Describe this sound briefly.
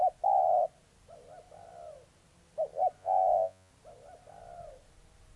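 Spotted dove cooing.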